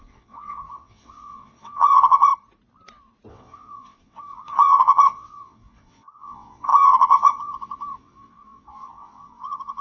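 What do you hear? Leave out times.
Zebra dove (perkutut) singing.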